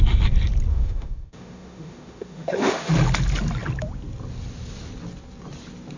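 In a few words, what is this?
wind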